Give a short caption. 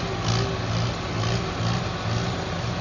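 Allis-Chalmers motor grader's engine running steadily as the machine moves forward with its blade cutting dirt, with a regular pulsing beat.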